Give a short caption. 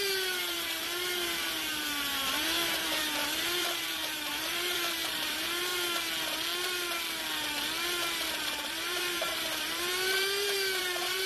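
High-speed die grinder running on a small bit in the cast-iron combustion chamber of a Chrysler 302 cylinder head, blending the sharp ledge that the valve job left around the intake valve seat.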